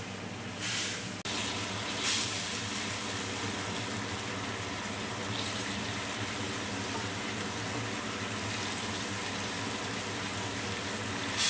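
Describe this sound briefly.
Chicken leg pieces sizzling and bubbling in boiling curry gravy in a pan: a steady sizzle.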